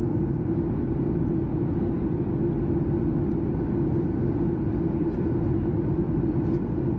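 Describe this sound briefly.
Steady cabin noise inside a Boeing 737-800 in flight: the CFM56-7B jet engines and the airflow over the fuselage make an even, low drone that holds level throughout.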